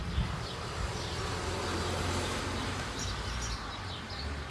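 Wax crayon scratching on paper as eyelids are coloured in, over a low rumble with a bump at the start, and birds chirping in the background.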